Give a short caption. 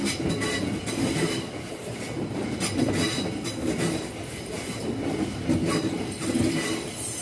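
Kyoto Municipal Subway 20 series electric train passing close by on a sharp curve, its wheels squealing against the rails amid the clack of wheels over the track.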